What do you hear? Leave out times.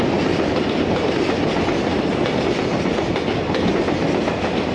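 A long freight train of loaded container flatcars rolling past: a steady, loud noise of steel wheels on the rails with repeated clacks over the rail joints.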